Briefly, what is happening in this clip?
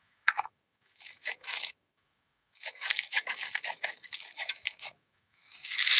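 Slime being pressed and squeezed by fingers, crackling and popping in bursts of quick clicks.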